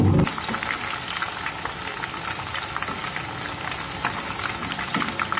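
Chicken pakoda pieces deep-frying in hot oil, a faint steady crackle and sizzle, with a few light clicks from the perforated metal skimmer near the end. A steady low hum cuts off suddenly under half a second in.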